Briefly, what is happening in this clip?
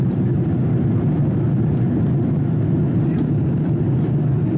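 Steady cabin noise inside a Boeing 787-8 in flight: the low, even drone of the engines and the air rushing past the fuselage.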